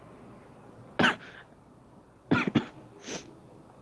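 A man coughing: one sharp cough about a second in, then two coughs close together a little past halfway.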